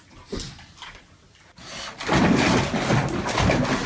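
A French bulldog in a foamy bubble bath makes dog noises. The sound gets loud and busy from about two seconds in, after a quiet first half with one brief sound.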